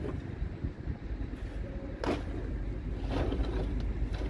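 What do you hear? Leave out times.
A vehicle on the move: a steady low rumble.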